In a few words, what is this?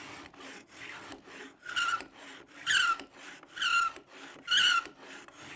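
wood shaping tool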